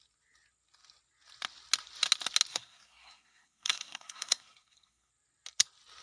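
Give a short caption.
Hand pruning shears biting through a thick guava stem.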